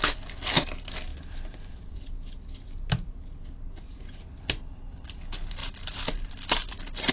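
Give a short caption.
Trading-card pack wrappers being torn open by hand, with crinkling of the wrapper and light clicks of the cards being handled.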